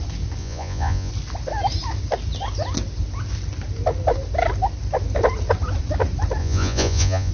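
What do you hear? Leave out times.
Francolins feeding at a plastic bottle of seed: quick soft pecking, scratching and clicking, mixed with small squeaky calls, over a steady low rumble.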